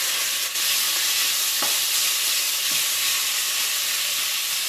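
Carrots and onions sizzling in a pot as a wooden spoon stirs them, a steady hiss with a few light clicks.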